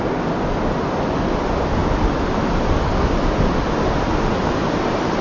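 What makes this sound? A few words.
stream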